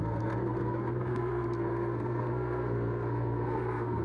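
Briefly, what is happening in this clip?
Off-road side-by-side (UTV) engine running steadily as the vehicle climbs a sandy hill, heard through the vehicle-mounted action camera.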